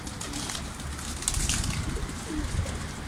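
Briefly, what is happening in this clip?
Domestic pigeons cooing softly.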